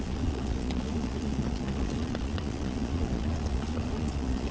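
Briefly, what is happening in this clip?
Steady light rain falling, with scattered individual drops ticking, over the even low rush of the river's flowing water.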